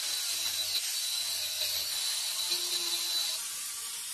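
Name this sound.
angle grinder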